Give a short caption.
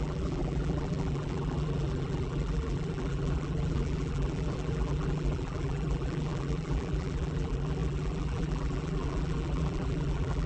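Helicopter engine and rotor running steadily in flight: a constant, loud, low drone that does not change.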